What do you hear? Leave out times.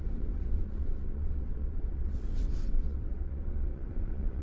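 Jeep Wrangler running on the trail, a steady low rumble from the engine and drivetrain.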